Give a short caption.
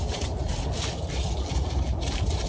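Two Shetland sheepdog puppies scampering over dry fallen leaves and a thin layer of snow, their paws rustling and crunching the leaves in many short, uneven crackles.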